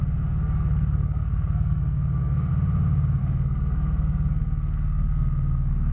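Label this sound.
backup alarm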